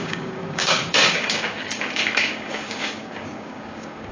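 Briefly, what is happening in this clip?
Irregular sharp plastic clicks and taps as a smartphone's back cover is fitted and pressed down onto the frame, its clips snapping into place.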